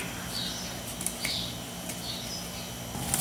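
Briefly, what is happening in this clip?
Powdered disinfectant essence being tipped from its sachet through a paper funnel into a plastic bottle: faint soft rustles and taps.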